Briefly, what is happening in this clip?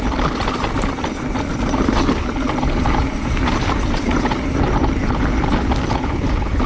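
Mountain bike riding down a dirt trail: wind rumbling on the microphone over knobby tyres rolling on rough ground, with many small rattles and knocks from the bike.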